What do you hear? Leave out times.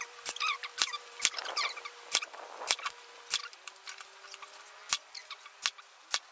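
A cordless Ryobi Airstrike brad nailer fires nails into a pine frame, giving a run of sharp snaps.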